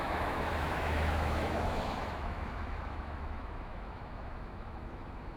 Below the freeway lanes, Traffic Sound
Sony PCM D50+ Soundman OKM II